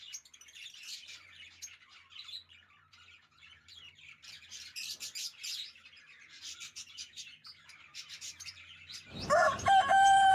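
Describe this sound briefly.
Young budgies chirping faintly.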